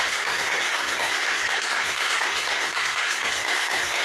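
Ice rattling inside a metal cocktail shaker shaken hard in a quick, steady rhythm, a dense run of clicks and clatter.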